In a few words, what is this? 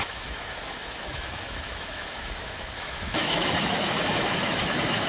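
stream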